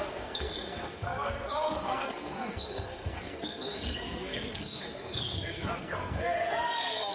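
A handball thudding repeatedly on the sports-hall floor, with short high squeaks of shoes on the court and players' shouts, all echoing in the large hall.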